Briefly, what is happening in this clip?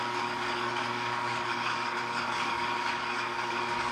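Ercolina SB48 electric tube bender: several sharp clicks and clunks as the tube is clamped and set.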